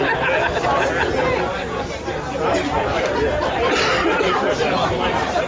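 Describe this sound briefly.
Indistinct chatter of a seated audience, several people talking quietly among themselves.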